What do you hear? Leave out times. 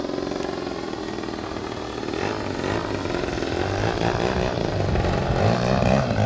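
Engine and propeller of a 30% scale Extra radio-controlled aerobatic plane in flight, the pitch sweeping up and down as it manoeuvres.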